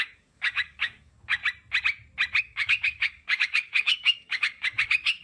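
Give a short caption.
Lure recording of an olive-winged bulbul (merbah belukar, called trukan or karuwang by bird keepers) calling.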